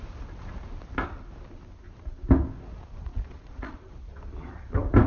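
An eight-bay desktop NAS enclosure being turned around by hand on a tabletop: a low rumble as it shifts, with scattered handling knocks, the loudest about two and a half seconds in and a close pair near the end.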